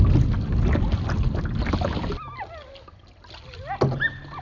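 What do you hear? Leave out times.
Canoe paddling on calm water.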